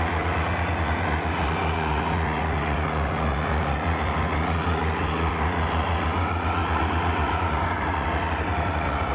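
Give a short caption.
Diesel engines of two farm tractors, a Massey Ferguson 385 and an Al-Ghazi, running hard at steady high revs under heavy load while pulling a stuck, loaded sugarcane trolley. The engine drone holds steady with no let-up.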